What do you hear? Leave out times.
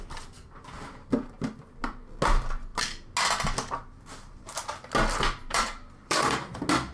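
Foil trading-card pack wrappers being torn open and crinkled, with cards handled, in a run of sharp crackles.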